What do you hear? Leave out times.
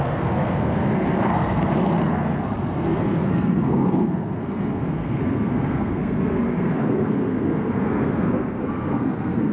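Military aircraft flying low overhead.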